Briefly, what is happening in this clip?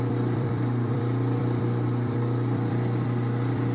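Atlas 12-inch commercial lathe running steadily under a heavy facing cut in stainless steel bar, with a strong steady low hum under the cutting noise.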